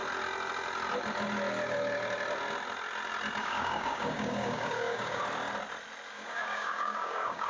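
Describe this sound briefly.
Milwaukee M18 cordless reciprocating saw with a fine metal-cutting blade sawing through a sheet-metal van panel, running loud and continuous.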